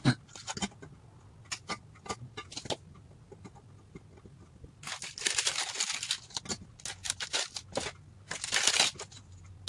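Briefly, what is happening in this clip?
Plastic wrapping around chocolate graham crackers crinkling and tearing in several short bursts.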